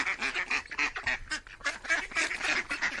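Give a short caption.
A flock of ducks quacking, many rapid calls overlapping with no pause.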